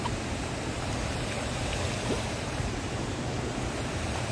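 Steady rushing noise of wind and moving water, with a low hum underneath.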